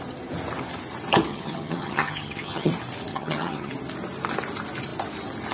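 A hand squeezing and kneading raw chicken pieces through wet gram-flour and spice batter in a steel bowl: irregular soft wet squelches with a few louder sharp taps, the loudest a little under one and a half seconds in.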